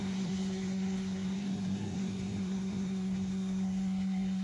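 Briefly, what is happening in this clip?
Kubota BX2680's three-cylinder diesel running at high throttle with its PTO-driven PV18 grass-catcher blower spinning, mowing and vacuuming grass.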